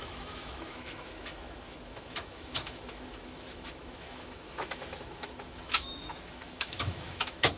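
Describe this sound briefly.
Inside a moving passenger train car: the steady low rumble and hum of the ride, broken by scattered sharp knocks and rattles.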